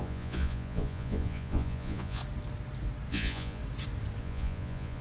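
A metal fork mashing eggplant into saltfish in a plastic bowl: soft, irregular taps and squishes of the fork against the bowl, two or three a second, with one louder scratchy scrape about three seconds in.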